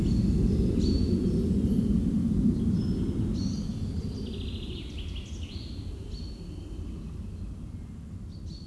Oud-Heverlee, Belgium - Meerdaalbos
Into the huge forest called Meerdaalbos, the European Robin singing, and planes takeoffs.
29 March, 10:40